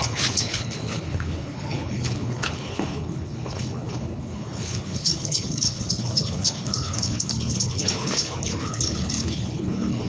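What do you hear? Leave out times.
A knife cutting through a pig carcass's neck, with faint scattered clicks and scrapes over a steady low background hum.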